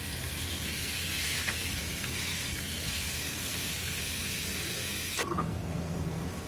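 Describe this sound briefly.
Food sizzling in hot oil in a restaurant kitchen, over a steady low hum.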